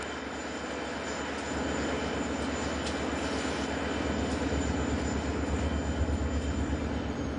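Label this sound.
diesel locomotive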